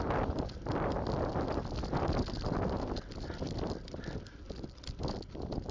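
Tyres rolling and crunching over a rough, stony gravel road, with many small knocks and rattles, and wind rushing across the microphone. It is louder for the first few seconds, then eases.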